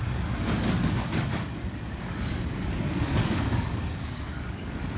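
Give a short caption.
Double-stack freight train's well cars rolling past at close range.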